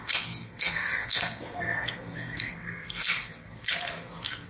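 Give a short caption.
Close-miked chewing and mouth sounds of a person eating flaky paratha with honey.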